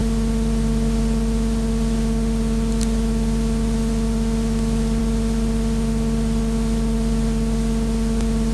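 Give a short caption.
Steady electrical hum made of several fixed tones over a faint hiss, unchanging throughout; no tram or street sound can be made out.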